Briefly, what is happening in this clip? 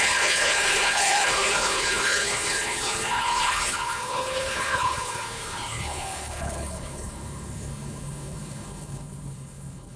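Electric hand planer running as it shaves down a wooden plank: a high motor whine whose pitch sags and recovers as the blades bite into the wood.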